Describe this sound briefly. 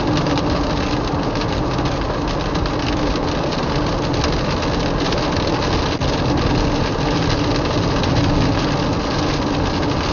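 Cabin noise inside a Subaru Forester X-Break with its 2.5-litre boxer engine, driving at expressway speed on a rain-soaked road: a steady hiss of tyres and spray with a low steady drone.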